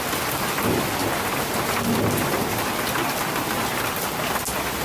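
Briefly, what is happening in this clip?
Steady thunderstorm rain, with single drops ticking sharply close by.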